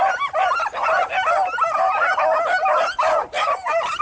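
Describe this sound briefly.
Beagle baying on a rabbit's trail.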